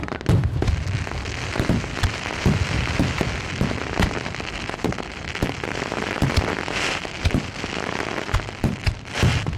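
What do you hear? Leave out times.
Japanese aerial firework shells bursting in quick succession: many sharp bangs over a dense crackle.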